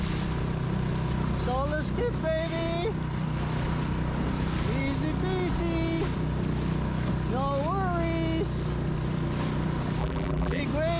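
Small outboard motor driving a solo skiff across open sea, running steadily, with wind and water noise. Over it a man's voice, without clear words, rises and falls in four drawn-out phrases.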